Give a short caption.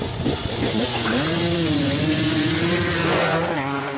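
Motorcycle engine revving, its pitch swooping up and down several times.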